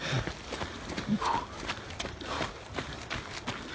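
Footsteps on hard ground, a quick series of about four steps a second.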